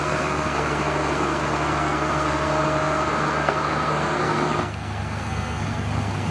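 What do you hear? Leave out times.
A Bombardier snow groomer's diesel engine running steadily under load.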